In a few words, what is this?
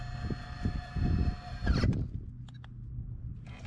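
tracked wheelbarrow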